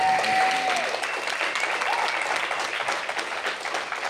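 Audience applauding, with a cheer or whoop from the crowd in the first second; the clapping thins out near the end.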